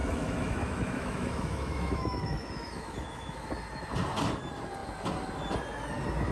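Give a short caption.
Caterpillar 992C wheel loader's diesel engine running under load, with a heavy rumble and thin whining tones that slowly rise and fall.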